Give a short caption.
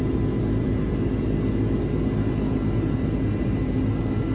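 Airbus A330-200 jet engines heard from inside the cabin during the climb: a loud, steady roar with a few fainter steady whining tones above it.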